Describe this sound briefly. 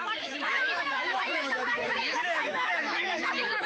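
Several people shouting and arguing at once, their voices overlapping.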